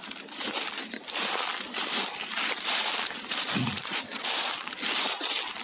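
Footsteps crunching and rustling through dry fallen leaf litter, in an uneven walking rhythm.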